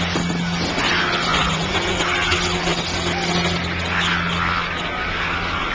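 A big fire burning: a dense, steady rushing noise with a low hum under it, from a film soundtrack.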